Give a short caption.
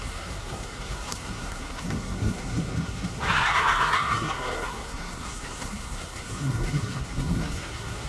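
Recorded rain falling steadily as a background track.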